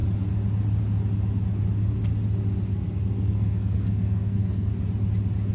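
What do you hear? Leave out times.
Steady low mechanical hum that does not change in pitch or level, with a few faint light clicks.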